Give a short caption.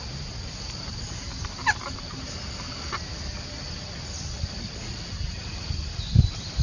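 Steady high insect drone.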